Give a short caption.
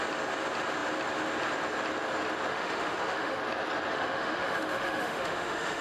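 Metal lathe running while a carbide insert tool takes a facing cut across a spinning cast iron (Durabar) pulley blank: a steady hiss of cutting with a high whine.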